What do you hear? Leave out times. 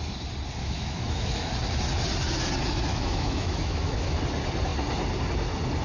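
A long JR container freight train running through the station without stopping.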